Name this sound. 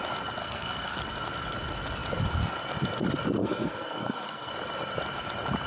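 boiling curry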